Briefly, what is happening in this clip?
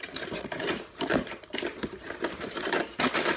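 Plastic snack packaging crinkling and rustling as it is handled.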